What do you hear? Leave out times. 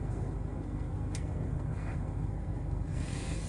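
Steady low background rumble.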